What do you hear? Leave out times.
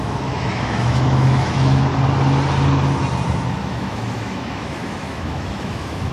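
A car passing on the street.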